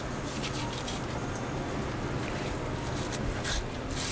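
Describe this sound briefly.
Long kitchen knife cutting through a large yellowtail fillet and scraping along its skin on a plastic cutting board.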